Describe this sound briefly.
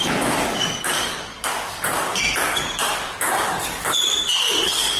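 Table tennis ball being struck by rubber paddles and bouncing on the table in rallies.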